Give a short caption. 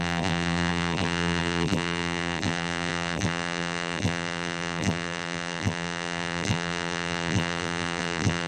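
Stone hammering a wooden stake into the ground beside an engine's wooden base.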